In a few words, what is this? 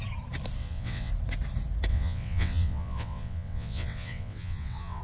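trowel digging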